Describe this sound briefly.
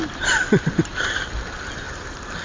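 Spinning reel being wound steadily to retrieve a lure.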